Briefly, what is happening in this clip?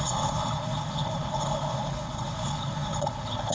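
Blue tit moving about inside a wooden nest box, with scattered sharp taps and scratches over a steady low hum.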